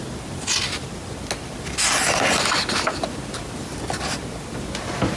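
A page of a hardcover picture book being turned by hand. A short paper rustle and a click come first, then a louder swish of the page about one and a half seconds in, followed by a few fainter rustles and taps as the page settles.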